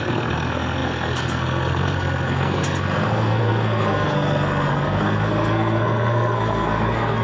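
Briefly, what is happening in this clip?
JCB 3DX backhoe loader's diesel engine running and revving up and down under load as it works the earth.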